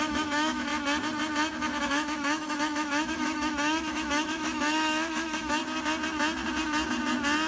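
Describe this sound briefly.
Bosozoku-style customised motorcycles, a Honda CBX among them, with their engines held at high revs under rapid throttle blipping.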